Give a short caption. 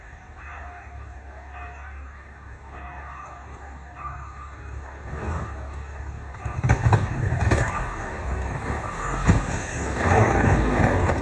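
Fiat Fullback pickup with a Snoway snow plow blade driving up and pushing snow: a low engine rumble throughout.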